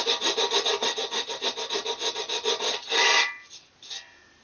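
A big new hand file rasping in quick, even strokes on the cut edge of an opening in a metal R2-D2 dome, with a metallic ring under the strokes, filing off the small notches left by the laser-cut tabs. The filing stops about three seconds in.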